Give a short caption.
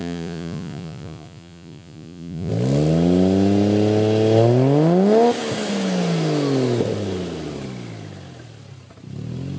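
Lexus SC300's 1JZ inline-six through a single-exit Supra Mk IV exhaust: after a brief steady tone.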